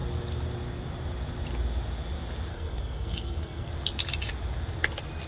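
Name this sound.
packing tape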